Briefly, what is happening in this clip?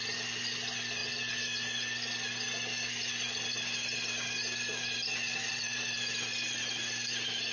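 Motorised toy train running, its small electric motor giving a continuous high whine and squeal that wavers slowly in pitch, over a steady low hum.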